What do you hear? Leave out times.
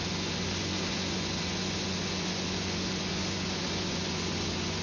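Sky Ranger ultralight's engine and propeller running steadily at high power through the takeoff roll and climb, heard from inside the cockpit, with a constant rushing noise over the engine's low drone.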